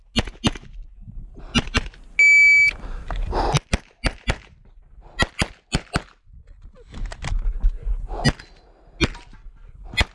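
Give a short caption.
Pistol shots fired rapidly in a competition stage, mostly as quick double taps with short pauses between strings of shots.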